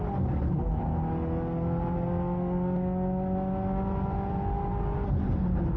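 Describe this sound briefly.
A 2022 Subaru WRX's turbocharged 2.4-litre flat-four, heard from inside the cabin on a drag-strip pass.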